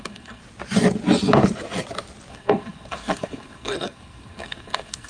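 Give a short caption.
Handling noise from a Blu-ray steelbook's card insert being held, turned over and set down: two short bouts of rustling and sliding with light taps, and scattered small clicks between and after them.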